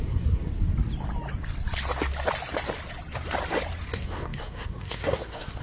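A dog wading and stepping in shallow lake water, making a run of irregular splashes and sloshes.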